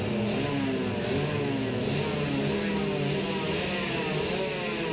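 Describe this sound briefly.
Several go-kart engines running together at close range, their pitches wavering and overlapping as they idle and rev.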